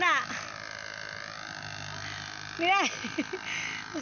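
Two short vocal exclamations with gliding, falling pitch, one just after the start and one about three seconds in. Under them runs the steady low hum of a mini excavator's engine.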